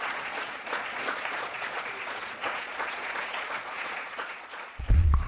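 Theatre audience applauding, the clapping thinning out toward the end. In the last second come a few sudden loud low thumps.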